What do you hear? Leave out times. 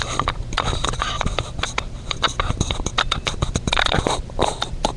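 Handling noise from a webcam microphone being moved about: many irregular clicks, knocks and scrapes over a steady low hum.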